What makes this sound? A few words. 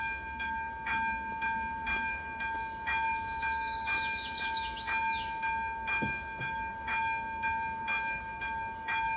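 crossing bell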